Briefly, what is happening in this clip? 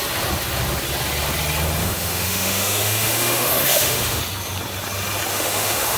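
Subaru WRX STI's turbocharged boxer engine running under way, its note rising several times as it revs up, under steady wind and road noise on a microphone mounted low at the front bumper.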